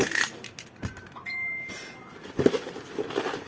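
Handling noise of a boxed product: several sharp clicks and knocks, with a brief steady high tone about a second in.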